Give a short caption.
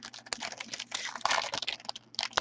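Foil wrapper of a Valor football trading-card pack being torn open and handled.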